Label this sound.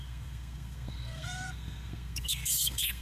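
monkey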